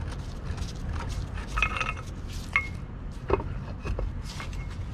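Light metal clinks, taps and scrapes of valve hardware and bolts being handled and set down, with a couple of brief metallic rings a little past the middle, over a low steady hum.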